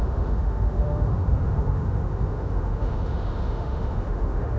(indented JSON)
{
  "title": "Rain, trains, clangy bells, autumn robin, ravens, stream from the Schöneberger Südgelände nature reserve, Berlin, Germany - Distant Sunday bells, a train briefly sings, a plane and human voices",
  "date": "2021-11-28 09:25:00",
  "description": "Distant Sunday bells add to the background. But it is now a little busier on this beautiful morning. Trains still pass, a plane roars above and the first voices of human voices of the day are heard.",
  "latitude": "52.46",
  "longitude": "13.36",
  "altitude": "45",
  "timezone": "Europe/Berlin"
}